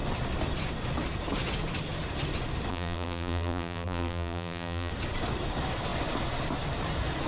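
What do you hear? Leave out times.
Carriage of the narrow-gauge Talyllyn Railway running along the track: a steady rumble of wheels on rails.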